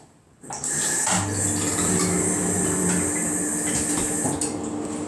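Bathroom tap turned on less than a second in and left running steadily into the sink, with a single sharp clack shortly after it starts.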